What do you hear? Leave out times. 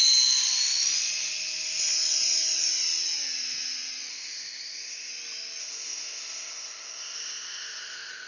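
Radio-controlled model PBY Catalina's twin motors and propellers spooling up to full throttle for a takeoff from snow.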